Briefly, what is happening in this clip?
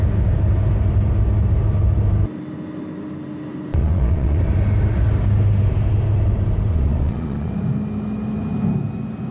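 Steady low engine and tyre rumble heard inside a car cruising at motorway speed. The level and tone step abruptly louder or quieter several times where separate clips are joined.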